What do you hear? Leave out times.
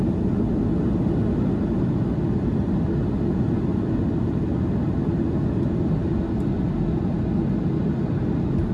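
Cabin noise of a Boeing 737-200 on its takeoff roll into liftoff: its two Pratt & Whitney JT8D-9A low-bypass turbofans at takeoff thrust give a loud, steady, deep roar, heard from a window seat over the wing.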